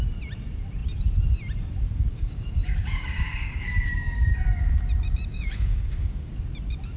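A rooster crows once, a drawn-out call starting about two and a half seconds in, among repeated short chirps of small birds. Low wind rumble on the microphone, louder than the birds, buffets throughout.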